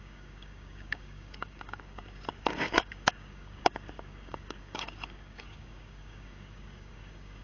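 Light clicks and scrapes, thickest about two and a half seconds in, over a steady low hum.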